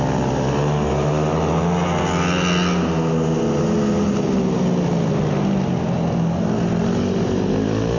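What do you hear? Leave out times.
Racing mini bike's small engine running hard, its pitch rising and falling again and again as it accelerates and backs off through corners.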